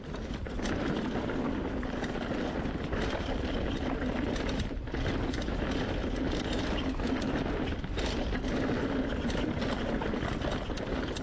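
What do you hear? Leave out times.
Steady rushing noise of a mountain bike ride, with wind on the microphone over the rumble and rattle of tyres on a trail, dipping briefly a few times.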